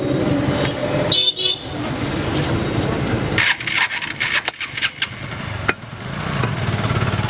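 Butcher's cleaver chopping goat meat on a wooden stump block: sharp knocks now and then, with a quick run of them about three and a half to five and a half seconds in. Behind them runs steady street traffic, with a vehicle horn sounding about one and a half seconds in.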